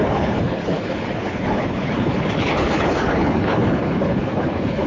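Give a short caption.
ED2T electric suburban train running, heard from inside the carriage.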